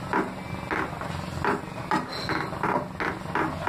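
Wooden spatula stirring thick milk kheer in a metal pan, knocking and scraping against the pan in short irregular clicks about two or three times a second.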